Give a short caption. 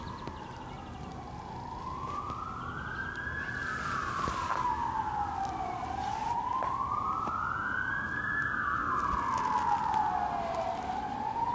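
Emergency vehicle siren in a slow wail.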